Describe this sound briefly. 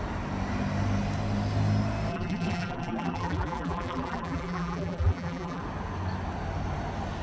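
Street traffic.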